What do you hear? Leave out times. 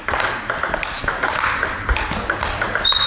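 Table tennis rally: the ball clicking off the bats and the table in quick, irregular succession.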